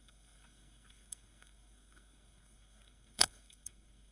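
Mostly quiet room with a few faint ticks and one sharp click about three and a half seconds in.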